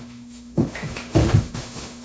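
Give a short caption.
A folded metal-frame backpack beach chair being handled and lifted.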